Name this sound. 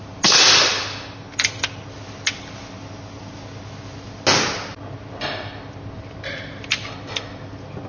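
air pistol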